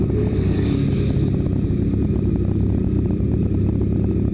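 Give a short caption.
Motorcycle engine idling steadily at a standstill, close to the microphone.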